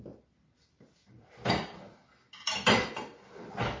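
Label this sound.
dishes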